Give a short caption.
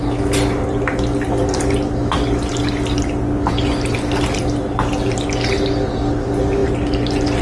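Wooden spoon stirring penne through a tomato-cream sauce in a frying pan.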